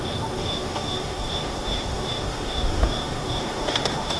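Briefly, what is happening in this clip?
A chorus of insects.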